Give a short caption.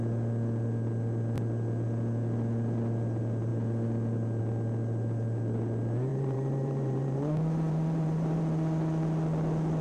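Onboard sound of a Volantex Ranger RC plane in flight.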